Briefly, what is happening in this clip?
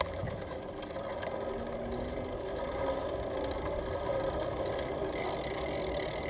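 Bicycle riding heard from a handlebar-mounted camera: steady tyre rumble and rattle of the bike and mount.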